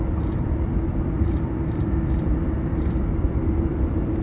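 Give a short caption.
A KC-10 Extender's jet engines whine loudly at close range as it taxis, with steady high-pitched tones.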